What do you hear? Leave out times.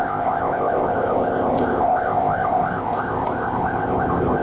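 Police siren sounding a rapid yelp, heard from inside the moving patrol car.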